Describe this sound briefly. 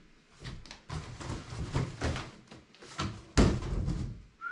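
Large cardboard box scraping and rustling as it is worked up and lifted off a packed machine, with a few light knocks.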